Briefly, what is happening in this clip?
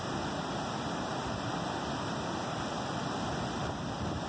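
Large waterfall plunging into its pool at close range: a steady, loud rushing of water.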